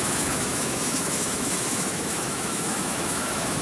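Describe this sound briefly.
MV-22 Osprey tiltrotor running on the ground, its twin turboshaft engines and proprotors turning: a loud, steady rush of rotor and turbine noise with a thin high whine that comes and goes.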